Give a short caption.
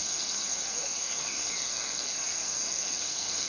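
Steady high-pitched insect chorus.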